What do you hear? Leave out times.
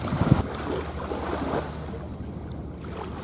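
Wind buffeting the microphone in gusts, with a few light clicks of a knife and fork on a wooden cutting board.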